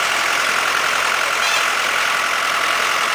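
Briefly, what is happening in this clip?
New Holland tractor's diesel engine running steadily under load as it pulls a grader blade through loose soil.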